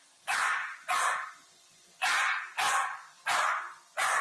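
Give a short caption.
Puppy barking repeatedly at a robot vacuum.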